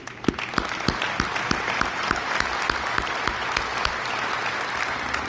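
Audience applauding in a large hall. One pair of hands claps loudly and evenly, about three times a second, over the general clapping, and the applause dies away near the end.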